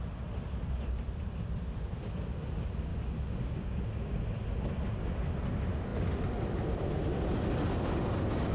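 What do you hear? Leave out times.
An EP1M electric locomotive hauling a passenger train passes at speed.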